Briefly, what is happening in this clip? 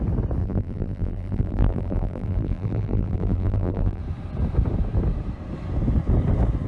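Shantui crawler bulldozer's diesel engine running under load.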